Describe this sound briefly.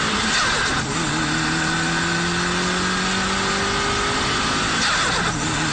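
Subaru WRX turbocharged flat-four engine pulling hard through the gears, its revs climbing and dropping at each of several shifts. Each lift brings a brief burst of turbo flutter.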